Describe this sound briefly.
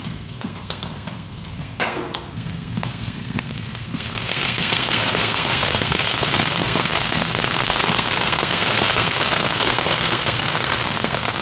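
Liquid hitting a hot steel teppanyaki griddle around abalone in their shells.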